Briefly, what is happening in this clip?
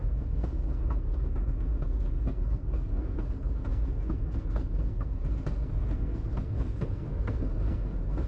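Passenger rail car rolling along the track: a steady rumble of wheels on rails with frequent irregular clicks and rattles.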